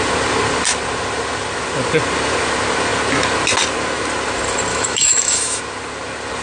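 A few sharp metallic clicks and a light jangle from a small brass padlock being handled and lifted off a concrete floor. The loudest is a double click about two-thirds of the way through a handful of separate knocks, followed by a short cluster of clicks with a thin high ring.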